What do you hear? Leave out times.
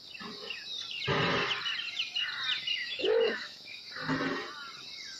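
Birds chirping and singing over a steady high-pitched buzz.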